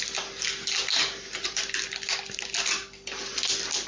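Crinkling and crackling of a foil-paper butter wrapper being handled and peeled back, a quick irregular series of small crackles.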